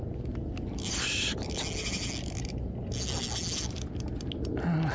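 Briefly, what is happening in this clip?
Ryobi Smurfs 500 spinning reel being cranked in several short bursts of whirring, as line is retrieved on a bent ultralight rod.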